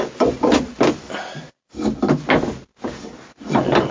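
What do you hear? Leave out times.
Hand chisel paring and scraping birch.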